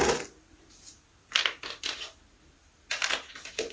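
Pine bark chips rustling and clattering in short bursts as handfuls are scooped from a plastic tub and dropped onto an orchid pot's bark substrate.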